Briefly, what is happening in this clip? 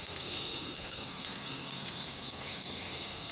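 A steady, high-pitched chorus of insects shrilling in the forest. Occasional faint clicks and taps sound over it.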